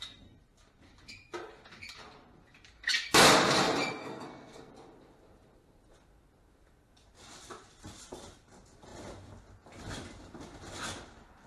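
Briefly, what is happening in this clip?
Scrap metal and wire being handled and thrown down.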